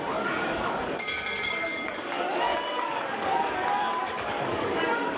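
A boxing ring bell rings briefly about a second in, signalling the end of the round, over the steady chatter and shouting of the crowd in the hall.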